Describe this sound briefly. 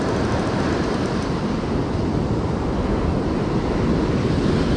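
Wind buffeting the microphone over surf breaking and washing up the beach.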